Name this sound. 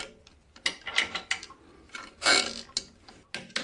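band saw tire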